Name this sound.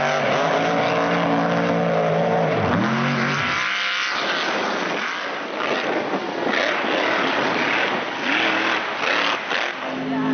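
truck engine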